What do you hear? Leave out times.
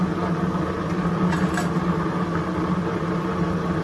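Propane burner of a coffee-can furnace running with a steady hum.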